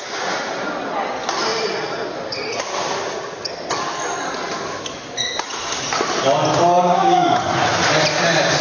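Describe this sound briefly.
Badminton hall ambience: many people talking, with scattered sharp hits of rackets on shuttlecocks from several courts, all echoing in the large hall.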